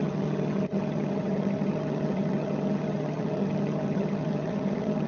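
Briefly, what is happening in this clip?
Vehicle engine idling with a steady hum, heard from inside the cabin.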